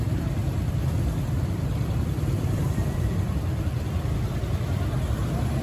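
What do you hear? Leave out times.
Street traffic: a slow line of vans and motorcycles passing, heard as a steady low rumble, with voices mixed in.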